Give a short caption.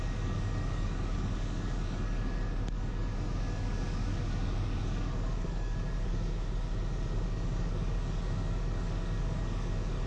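Helicopter engine and rotor noise heard from inside the cabin in flight: a loud, steady drone with a deep low hum and a few steady higher tones over a rushing noise.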